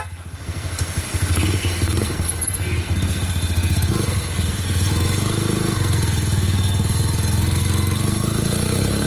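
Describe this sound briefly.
Motorcycle being ridden on the road, its engine running steadily.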